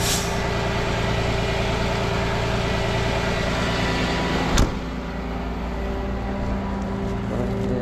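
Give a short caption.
Rollback tow truck's diesel engine idling steadily.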